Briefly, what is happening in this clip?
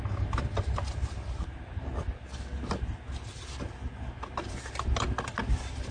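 Cover being fitted onto a metal electrical box: scattered small clicks and scrapes of handling.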